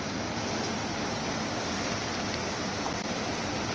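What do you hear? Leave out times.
Fast, muddy floodwater of a river in spate rushing and churning, a steady unbroken rush of water.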